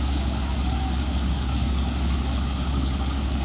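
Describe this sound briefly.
Tractor-driven threshing machine running steadily with the tractor's engine, a constant loud drone with a strong low hum.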